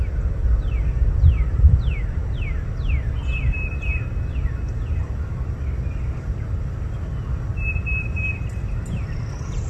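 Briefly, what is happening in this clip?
Small birds calling.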